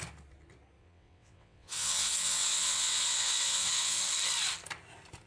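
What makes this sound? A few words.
electric screwdriver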